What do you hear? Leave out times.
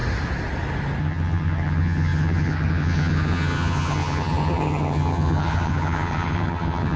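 Road traffic at an intersection.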